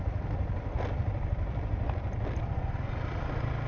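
Motorcycle engine running steadily while riding, with a sharp knock about a second in.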